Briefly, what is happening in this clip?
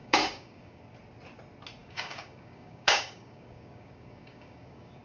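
Spring-type airsoft gun being cocked and fired.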